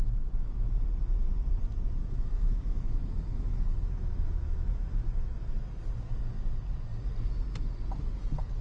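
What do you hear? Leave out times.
2023 Chevrolet Tahoe Premier with its 5.3 L V8 being driven: a steady low rumble of engine and road noise.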